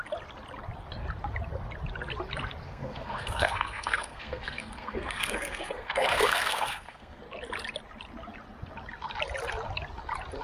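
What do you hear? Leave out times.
River water splashing and sloshing close to the microphone, with a low rumble.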